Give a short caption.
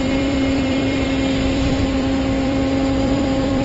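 Distant paramotor engine heard from the ground as a faint, steady drone.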